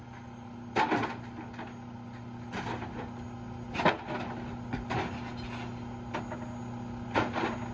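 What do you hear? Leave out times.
Diesel engine of a Mack LEU garbage truck with a Heil 5000 rear-loader body: it slows.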